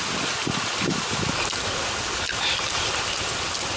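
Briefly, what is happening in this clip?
Wind buffeting the microphone, with a man chewing food through it.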